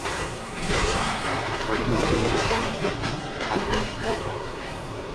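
Running sound of a JR East 719-series electric multiple unit heard from on board: steady rolling wheel-and-track noise with a few sharp clicks. It grows louder about a second in.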